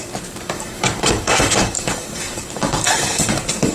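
A small dog's paws and claws tapping and scrabbling on a leather couch, a few quiet, irregular taps and rustles as she moves about.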